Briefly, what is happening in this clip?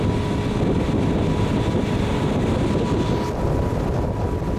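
Motorboat engine running steadily with the boat under way at speed, mixed with the rush of water and wind. A steady high-pitched whine runs through it.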